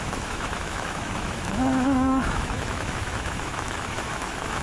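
Steady rain falling, an even hiss. About two seconds in, a short pitched call like a voice, held on one note for about half a second, stands out as the loudest sound.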